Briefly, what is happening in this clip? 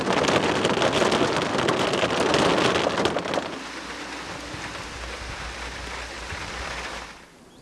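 Heavy rain drumming on a car's roof and glass sunroof, heard from inside the car as a dense, loud patter of many fine clicks.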